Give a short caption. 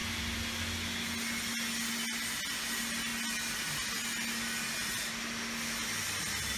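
Steady hum and hiss of workshop machinery, with a constant low drone and scattered faint clicks.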